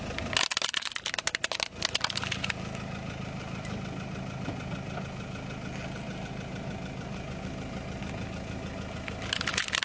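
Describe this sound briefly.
A car engine idling steadily while a tyre rolls over and crushes objects. About five separate bursts of crunching and cracking break over the hum.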